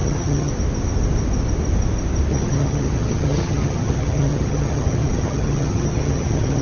Lagoinha do Leste, Florianópolis, Santa Catarina, Brazil - Camping Night Sound from Lagoinha do Leste beach
Right before a stormy night comes, I recorded this sound while layed down to sleep, it was calm and quiet.
recorded with a ZoomH1
Região Sul, Brasil